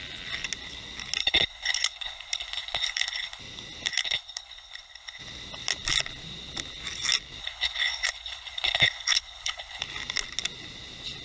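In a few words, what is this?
underwater camera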